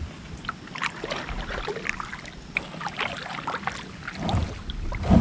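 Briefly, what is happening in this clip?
Kayak paddling on a river: paddle blades dipping and splashing unevenly, with irregular knocks.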